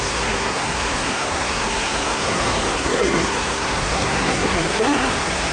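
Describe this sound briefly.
Water running and splashing steadily in a holy-water fountain basin, growing slowly louder as it is approached.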